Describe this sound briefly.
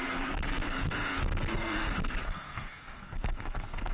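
2015 Yamaha YZ250F's four-stroke single-cylinder engine revving hard under a rider, its pitch climbing and falling through the gears. The throttle is shut off and reopened several times, with wind noise on the helmet camera.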